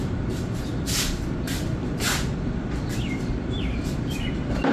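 Soft shuffling swishes of movement in a kitchen, then one sharp knock near the end from an upper wooden kitchen cabinet as it is opened or shut, over a steady low room hum.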